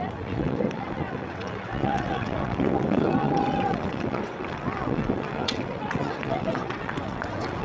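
Open-field sound of a soccer match: distant, unintelligible voices calling and shouting across the pitch, one call held briefly about three and a half seconds in. A few sharp knocks cut through, the loudest about six seconds in.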